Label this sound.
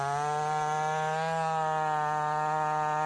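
chainsaw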